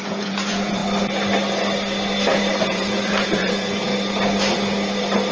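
A steady low electrical hum, like a household appliance running, starting just after the beginning, with faint scattered clicks and rustles over it.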